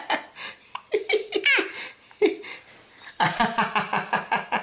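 Laughter and giggling in quick, repeated bursts, with a smiling baby giggling and a high squeal about halfway through.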